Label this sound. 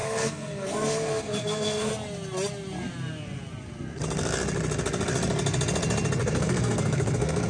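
dirt bike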